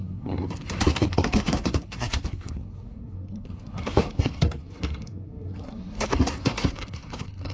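A large fluke flopping in a landing net on a kayak, in three bouts of rapid slapping and rattling over a steady low hum.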